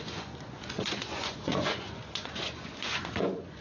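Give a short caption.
Wooden logs knocking and clattering against each other and the brick as the firebox of a wood-fired brick and tile kiln is stoked, in irregular sharp knocks.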